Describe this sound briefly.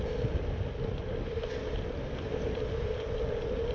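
Ride noise from a Brompton folding bike rolling along city streets: a constant low rumble of tyres and road with a steady humming whir over it, among traffic.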